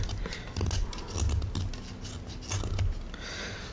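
Ganzo G7392-CF folding knife's 440C stainless blade carving shavings off a green wood branch: a series of short scraping cuts with small clicks, and a sharp click near the end.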